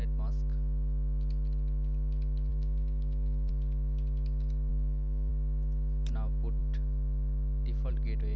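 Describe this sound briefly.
Loud, steady electrical mains hum with a low buzz and its overtones. Over it, computer keyboard keys click in short runs as numbers are typed in.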